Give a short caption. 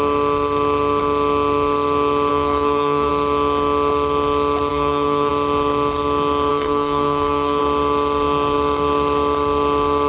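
MIG welding arc running continuously on steel plate through one long bead: a steady buzz with fine crackling spatter.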